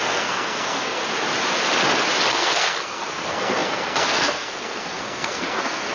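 Shallow sea surf washing in over wet sand and foaming around bare feet: a steady hiss of rushing water that swells twice, around two seconds in and again about four seconds in.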